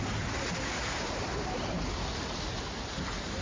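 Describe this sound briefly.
Steady rushing of water on a log flume ride.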